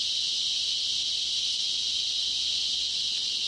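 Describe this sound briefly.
Loud, steady, high-pitched insect buzzing from the forest.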